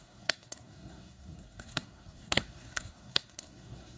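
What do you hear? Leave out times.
Wood campfire crackling under a grill: a run of sharp, separate pops over a low rumble.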